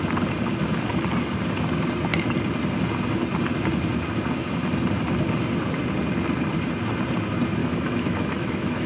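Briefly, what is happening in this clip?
Chicken soup at a rolling boil in a pot on a gas burner: a steady low bubbling rumble.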